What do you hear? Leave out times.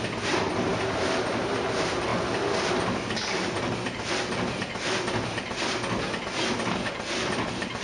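BJA4P double-decker sealing and cutting bag making machine running, with fast, continuous clacking over a steady mechanical hum.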